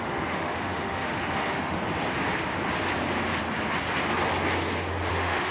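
Dash 8 turboprop airliner's engines and propellers during the landing rollout: a loud, steady rush with a low propeller drone that grows stronger about three and a half seconds in.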